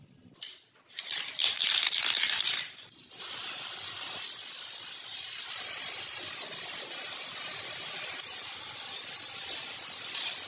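Aerosol spray paint can rattling loudly for about a second and a half as it is shaken. It then sprays a steady hiss from about three seconds in.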